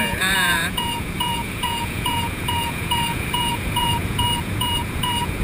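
Paragliding variometer beeping in a steady run of short, same-pitched beeps, about three a second: the instrument's sign that the glider is climbing in lift. Wind rushes faintly underneath, and a brief wavering, voice-like sound comes near the start.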